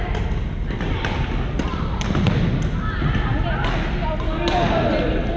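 Badminton rackets striking shuttlecocks in rallies across several courts: a string of sharp smacks, several a second, in a large gymnasium, over background chatter.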